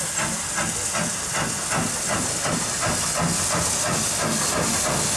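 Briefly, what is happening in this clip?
LMS Fowler 3F 'Jinty' 0-6-0 tank engine working a train away, its steam exhaust beats quickening and growing louder as it nears, with a steady hiss of steam.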